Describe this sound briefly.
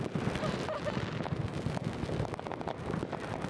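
New Year's Eve fireworks going off: a dense, irregular crackle of sharp bangs and pops in quick succession, with no pause.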